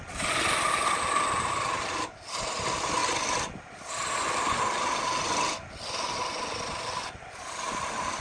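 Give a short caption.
A hand-held turning tool cutting into spinning wood on a wood lathe: a continuous rasping scrape, broken by many brief breaks in the cut.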